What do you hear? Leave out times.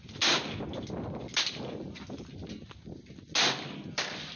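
AR-15 semi-automatic rifle fired in single shots.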